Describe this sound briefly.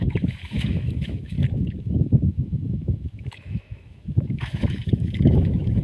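Gusty low rumble of wind buffeting the microphone, over splashing of shallow water as hands work a net in it.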